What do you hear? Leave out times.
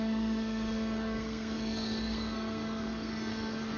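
Hydraulic power unit of a scrap metal baler running with a steady hum as the ram pushes a compressed wire bale out of the chamber.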